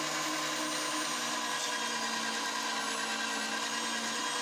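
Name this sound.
meat grinder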